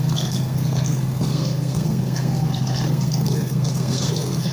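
Silicone whisk stirring flour into wet cake batter in a glass bowl: faint, irregular wet clicks and scrapes over a steady low hum.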